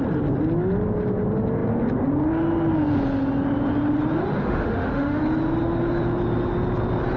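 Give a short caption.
Race boat's high-performance engine running at speed on the water.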